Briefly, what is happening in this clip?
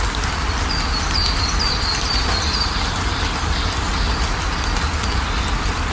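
Steady road noise from a moving car: tyre hiss with a low rumble underneath, and faint high chirps now and then.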